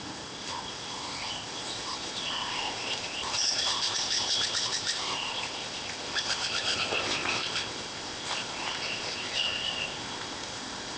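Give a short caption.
Birds calling.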